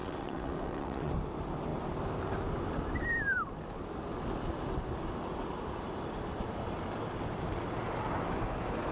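Steady rush of wind on the microphone and tyre noise from a BMX bike rolling fast on city asphalt, with street traffic behind it. A short falling squeal about three seconds in.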